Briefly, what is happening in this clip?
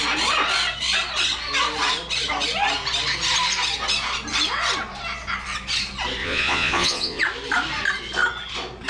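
Parrots squawking and chattering, many shrill calls and short whistles overlapping without a break.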